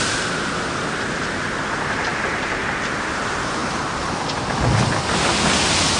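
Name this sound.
drone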